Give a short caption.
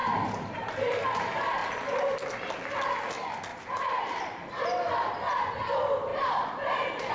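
A basketball game in a large gym: the ball bouncing on the hardwood court.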